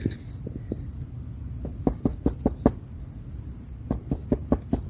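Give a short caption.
Bristle brush on a mushroom knife swept over the cap of a wild field mushroom to clean off dirt.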